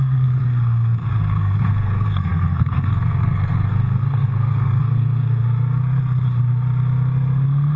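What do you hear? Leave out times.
Yamaha Raptor quad bike's single-cylinder four-stroke engine running under way, its revs rising and falling with the throttle.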